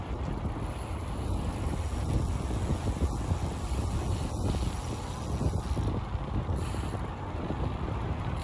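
Road bike's rear freewheel ticking as it coasts, over a steady rush of noise.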